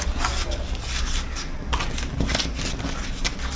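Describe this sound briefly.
Banana leaf rustling and crinkling in short bursts as it is handled and folded into a packet by hand.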